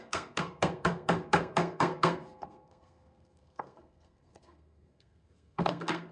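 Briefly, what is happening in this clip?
Mallet tapping a wood chisel into MDF.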